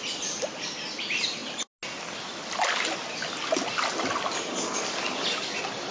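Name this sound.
water splash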